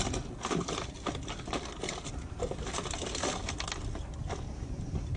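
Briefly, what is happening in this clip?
Hard plastic fishing lures and their hooks clicking and rattling against each other and the box as hands rummage through a plastic tackle box.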